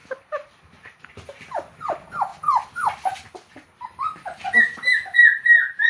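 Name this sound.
puppy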